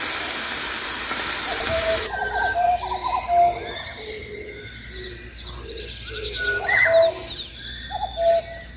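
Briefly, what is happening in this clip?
A pot of cheonggukjang stew with tofu boiling hard.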